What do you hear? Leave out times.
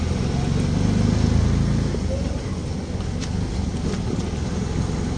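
Low engine drone of a vehicle moving through a busy street, rising and falling, with people's voices in the background.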